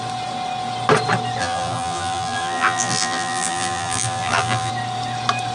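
Small stainless steel bowl scooping thick gochujang and knocking against the steel mixing bowl and plastic storage container: one sharp knock about a second in, then a scatter of lighter clicks and taps. A faint steady hum sits underneath.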